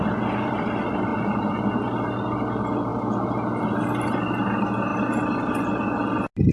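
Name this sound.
outboard motor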